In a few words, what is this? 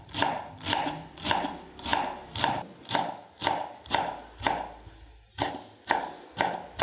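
knife chopping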